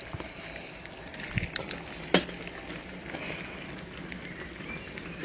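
Mountain bike riding over a packed dirt trail: steady tyre noise with frequent small rattles and clicks from the bike, and two sharp clacks, about two and five seconds in.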